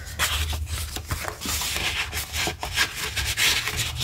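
Paper and card rustling and sliding as paper tags are drawn out of a paper pocket in a handmade journal and its pages are handled, with a series of short, soft scrapes.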